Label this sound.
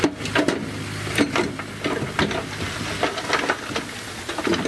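bulldozer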